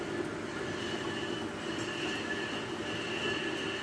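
Milling machine running: a steady mechanical drone with a thin, high whine over it.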